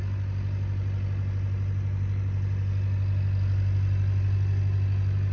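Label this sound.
diesel generator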